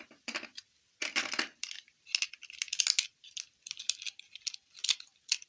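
Small plastic doll and its stiff plastic clip-on dress handled and pressed together: an irregular run of plastic clicks, taps and scraping rustles, ending in a sharp click as the dress goes on.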